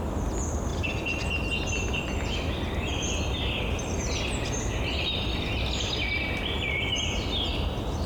source of the river Wuhle, and also a start of a project about this river, which flows 15km through Berlin until it runs into the river Spree.
(SD702, AT BP4025)
Ahrensfelde, Germany, 28 March 2015, 15:10